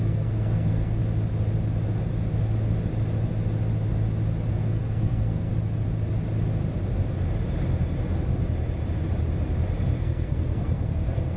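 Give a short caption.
Cessna 172's piston engine and propeller running steadily on final approach, heard from inside the cockpit.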